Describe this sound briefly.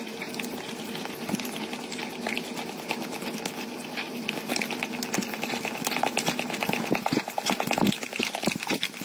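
A German Shepherd licking and smacking wetly at a metal utensil.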